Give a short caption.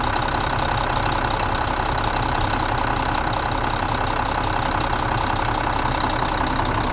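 The diesel engine of a 1999 Mack RD688S truck idling steadily, heard close up in the open engine bay.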